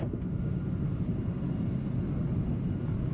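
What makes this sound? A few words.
aircraft cabin ventilation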